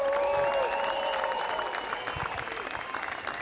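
Audience applauding, with a few steady held tones sounding over the clapping for the first couple of seconds; the applause eases off slightly toward the end.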